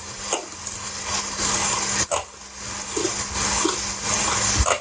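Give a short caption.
Electric hand mixer running on high speed, a steady motor hum under the swishing of its beaters whipping egg whites in a stainless steel bowl, the whites still foamy and not yet at stiff peaks.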